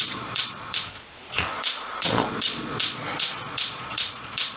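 Gas hob's electric spark igniter clicking repeatedly, about two and a half sharp clicks a second with a short pause about a second in, as a burner is being lit under the pot.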